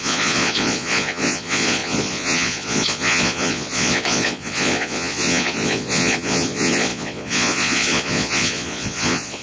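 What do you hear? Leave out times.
Hands rubbing and mixing a heap of rice with black charred rice-husk: an irregular, repeated dry scratchy rasp.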